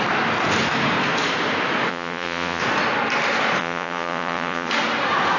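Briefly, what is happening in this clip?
Ice hockey game sounds in an arena: a continuous wash of rink noise with several sharp knocks from sticks and the puck hitting the boards.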